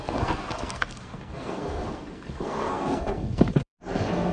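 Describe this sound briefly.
Outdoor noise with scattered knocks for most of the stretch, cut off abruptly by a brief dropout.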